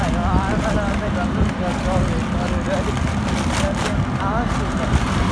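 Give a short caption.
Street traffic ambience: a steady low rumble of engines.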